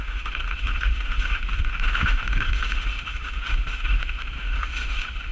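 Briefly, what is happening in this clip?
Mountain bike descending a rough, rocky trail: wind buffeting the action-camera microphone, tyre noise on the loose ground, and frequent knocks and rattles from the bike over bumps.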